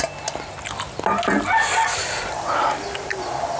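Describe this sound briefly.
A rooster crowing.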